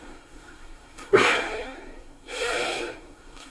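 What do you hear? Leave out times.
A man breathing hard through a heavy barbell set, with three loud forceful breaths.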